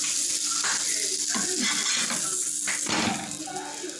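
Burger bun frying in butter on a flat iron tawa, sizzling steadily, with several clicks and scrapes of a steel spatula pressing it against the pan. The sizzle dies down somewhat near the end.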